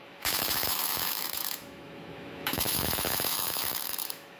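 MIG welding arc from a Multipro MIG-MAG 250NF welder crackling in two short bursts of about a second and a half each, with a quiet gap between them: short spot welds.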